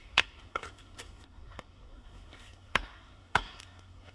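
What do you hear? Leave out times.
Hatchet striking wood on a chopping stump, splitting kindling.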